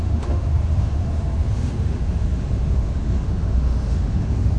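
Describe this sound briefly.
Low, steady rumble of the bus's engine and road noise heard from inside the cabin, with a few faint clicks.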